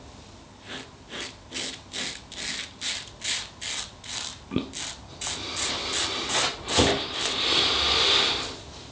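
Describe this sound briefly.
Merkur Futur double-edge safety razor on its highest setting, fitted with a new Lord Platinum blade, cutting lathered stubble.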